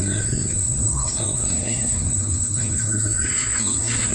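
Insects droning steadily at one high pitch, with a bird giving short, falling chirps every second or so, over a low rumble.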